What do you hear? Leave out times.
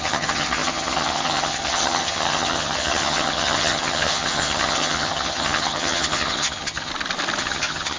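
Horse-drawn sickle bar mower cutting pasture grass: a steady, fast clatter of the reciprocating cutter knife and its ground-driven gearing, with occasional low thumps.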